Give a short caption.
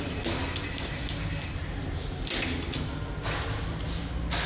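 Cylinder head bolts being unscrewed from a Peugeot 309 GTI 1.9 engine's aluminium cylinder head with hand tools: scattered light metal ticks and handling noises.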